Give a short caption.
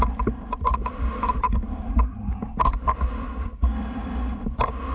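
Shallow river running fast over a cobble bed, with a constant irregular splashing rush and a heavy low rumble underneath.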